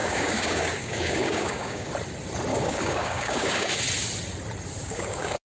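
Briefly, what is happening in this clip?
Small sea waves washing in and out over a pebble shore.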